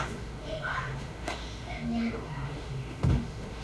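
Someone drinking from a plastic water bottle and handling its plastic flip-top lid: a small click early on, then two sharp plastic knocks near the end, the loudest sounds.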